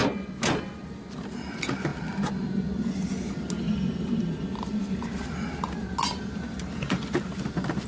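Metal tools clinking and knocking against car parts during a repair, a scattered series of sharp clicks with two close together at the start and more near the end, over a low steady hum.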